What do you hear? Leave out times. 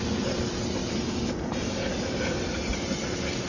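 Aerosol cleaner hissing in long sprays onto a diesel fuel tank sending unit, flushing out metal debris from a failed CP4 high-pressure pump.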